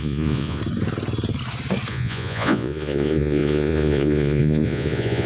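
A motorcycle engine running with a steady low pulsing rumble, louder from about halfway through, with a short knock near the middle.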